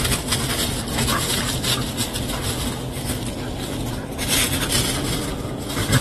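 A puppy and a larger dog playing on dry leaf litter: paws scuffling and crackling through the fallen leaves as they chase and wrestle, with a sharp click near the end.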